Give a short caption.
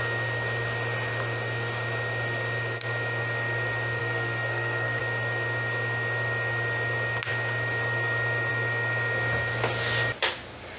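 Hot-air rework station blowing steadily, a low fan hum under a thin high whine, while solder balls are reflowed on a BGA memory chip held in a reballing stencil.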